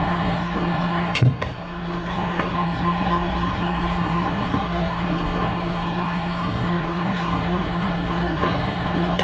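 Steady electrical appliance hum with a fixed pitch, broken by one sharp click about a second in. A few faint taps and rustles near the end, from a paper gift bag being handled.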